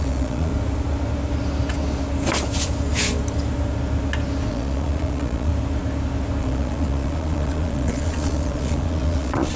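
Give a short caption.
Steady electrical mains hum from workbench equipment, with a few sharp clicks and brief scratchy sounds of hand tools at work on a circuit board while a replacement coil is soldered in.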